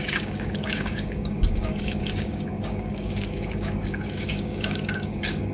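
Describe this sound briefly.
Orange juice dripping and splashing into a stainless steel bowl as orange halves are squeezed by hand, with small squelches from the fruit. A steady low hum lies underneath.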